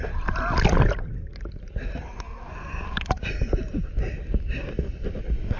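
River water splashing and gurgling, uneven, with a few sharp knocks.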